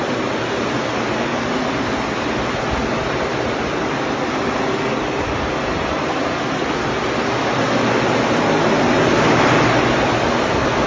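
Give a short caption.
Portable fans, a red axial air mover and blue centrifugal air movers, running steadily.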